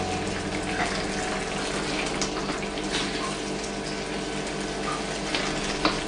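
Shrimp balado sauce simmering and sizzling in a wok as a ladle stirs it, with light scrapes and clicks of the ladle against the pan, a few sharper ones near the end.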